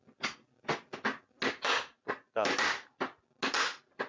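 Hard plastic clicks and knocks from a Meiho VS-7055N tackle box as its carry handle is swung down and the box is handled: a quick, irregular series of about ten sharp strokes.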